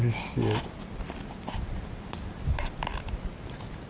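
A man's voice briefly at the start, then quiet with a few faint, scattered clicks and crackles.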